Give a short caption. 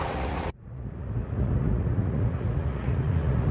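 VIA Rail passenger train hauled by two F40PH-2 diesel locomotives approaching and passing.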